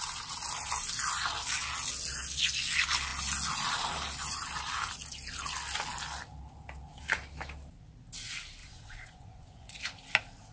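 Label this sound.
slime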